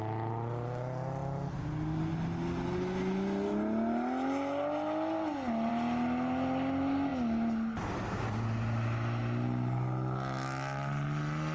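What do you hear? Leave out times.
Modified cars accelerating away one after another, engine and exhaust note rising in pitch, dropping at gear changes and rising again. The sound changes abruptly several times as one car gives way to the next.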